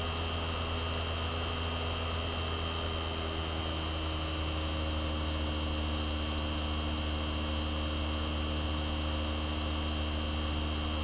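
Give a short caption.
Dead air: a steady low electrical hum with a few faint higher steady tones over it, and nothing else.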